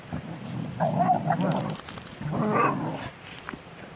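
Pit bulls tussling in rough play, with two loud dog growls: one about a second in and one at about two and a half seconds.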